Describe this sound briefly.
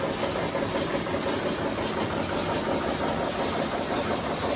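Screw-making machine running with a fast, even clatter as screws drop from its chute into a metal tray.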